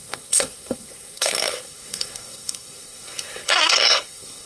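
Small hard Beyblade parts, metal and clear plastic wheels, clicking and clattering against each other as fingers work them. A single sharp click comes about half a second in, then two short rattles, the louder one about four seconds in.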